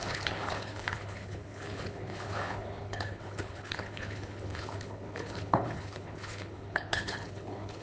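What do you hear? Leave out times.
Metal spoon stirring a mashed boiled-egg and mayonnaise mixture in a ceramic bowl, with faint, irregular clinks and scrapes against the bowl over a low steady hum.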